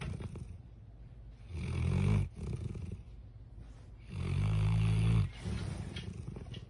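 A sleeping bloodhound snoring in four deep, rattling snores about two to three seconds apart, the third the longest and loudest, with softer breathing between them.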